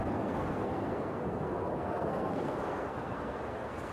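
Steady rushing of wind on the microphone and sea surf breaking on the shore, easing a little in the second half.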